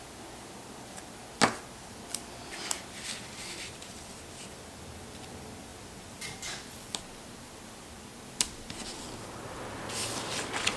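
Paper planner stickers being handled: scattered light ticks and rustles as stickers are lifted from the sheet with a small metal tool and pressed onto paper, the sharpest tick about one and a half seconds in. A brief low hum comes in near the end.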